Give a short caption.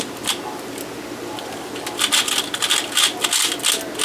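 Quick flurries of clicking and clacking from a QiYi Valk 3 speedcube's layers being turned fast during a speed solve.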